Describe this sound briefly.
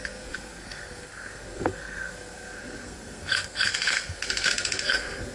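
Airsoft guns firing.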